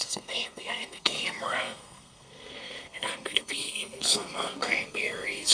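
A man whispering in short breathy phrases, with a brief pause partway through.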